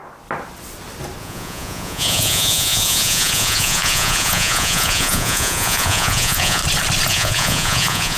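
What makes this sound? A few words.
whisking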